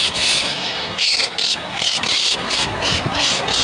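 Footsteps crunching in dry sand, a quick series of short scrunches at walking pace, about two to three a second.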